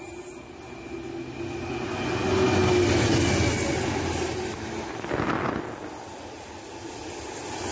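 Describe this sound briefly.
Container freight train passing through at speed.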